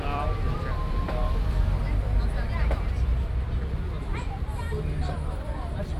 樹林頭觀光夜市, Hsinchu City - Walking in the night market
Walking in the night market, Binaural recordings, Sony PCM D100+ Soundman OKM II
27 September 2017, ~18:00